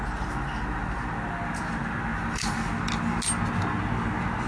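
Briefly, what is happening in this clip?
A handful of short, sharp clicks and taps, about five in all.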